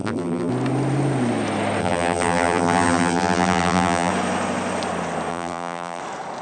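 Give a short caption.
A car drives past on a wet street.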